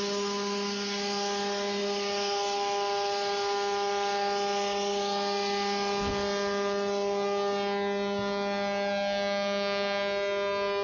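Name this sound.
horn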